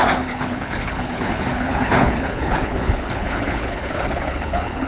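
Semi-truck's diesel engine running under load as the tractor-trailer climbs off a ferry ramp onto gravel, a steady engine and road noise with a single knock about two seconds in.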